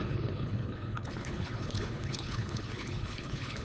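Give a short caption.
Small boat's motor running steadily at trolling speed, with water and wind noise and scattered light ticks.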